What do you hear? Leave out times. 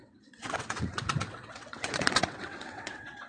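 Domestic pigeons cooing as the flock is let out onto the roof.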